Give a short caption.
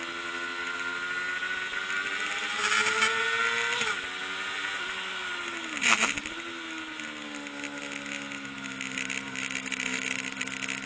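Kawasaki ZXR400 race motorcycle's inline-four engine at high revs, its pitch climbing and falling as it goes through the gears.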